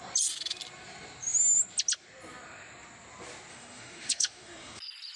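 Short, high-pitched animal chirps and squeaks over a forest background: a burst about half a second in, a whistled chirp, then a few sharp squeaks, with the background changing near the end.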